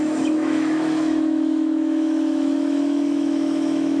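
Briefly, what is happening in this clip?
Taylor Made twin-turbo V16 engine in a Mack drag truck held at steady high revs during a burnout: one loud, constant, whistle-like engine note that hardly changes pitch. The spinning rear tyres add a hiss over it.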